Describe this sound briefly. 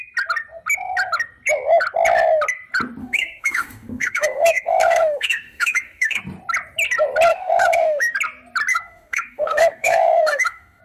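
Birds chirping rapidly.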